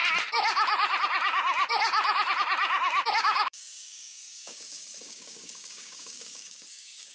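A young girl laughing hysterically, a high-pitched rapid run of 'ha-ha' pulses, cut off suddenly about three and a half seconds in; after that only faint, low room noise.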